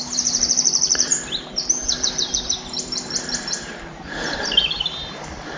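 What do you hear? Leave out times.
Songbirds singing: a run of high, fast trills of quickly repeated notes, one phrase after another, over a faint steady low hum.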